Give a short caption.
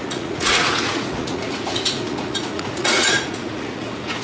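Restaurant clatter: dishes and cutlery clinking over a steady background hum.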